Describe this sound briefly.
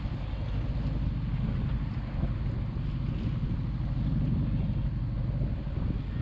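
Boat engine running steadily with a low rumble, with wind buffeting the microphone.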